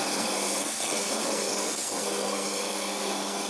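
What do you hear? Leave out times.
Table saw running, its motor humming steadily while wooden boards are ripped lengthwise against the fence. The cutting noise swells in about four passes and drops back to the motor's hum in short gaps between them.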